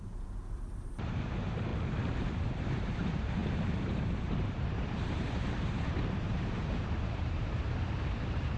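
Wind noise on the microphone of a GoPro mounted on a car's bonnet as the car drives a gravel and dirt road, over a low road rumble. The noise jumps suddenly louder about a second in, then holds steady.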